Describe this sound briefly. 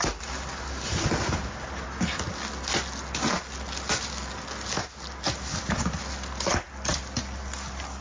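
Plastic stretch wrap and cardboard flaps of a shipping carton being cut, torn and pulled open by hand: irregular sharp crackles and snaps, over a steady low hum.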